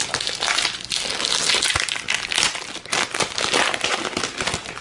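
Foil wrapper of a trading-card booster pack crinkling and crackling as it is torn open and the cards are pulled out, in quick irregular crackles that ease off near the end.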